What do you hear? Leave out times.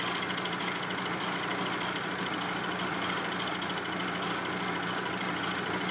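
Milling machine running steadily while its cutter recuts the aluminium combustion chamber of a Harley-Davidson panhead cylinder head.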